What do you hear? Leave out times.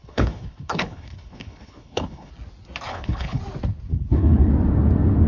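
Packing sounds: scattered clicks, scrapes and rustles of headphones, a padded bag and a soft suitcase being handled and closed.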